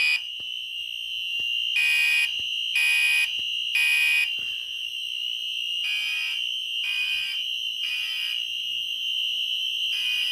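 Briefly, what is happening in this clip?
Fire alarm system in alarm after a manual pull station is pulled.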